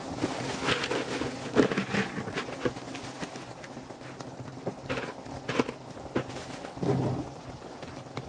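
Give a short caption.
Sweet and sour sauce simmering in a frying pan with a steady crackling bubble, as fried chicken pieces are dropped in with soft knocks and splats against the pan. Several louder knocks stand out.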